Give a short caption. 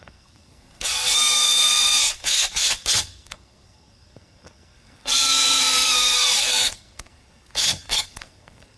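Cordless drill/driver driving two small screws into a lighthead housing.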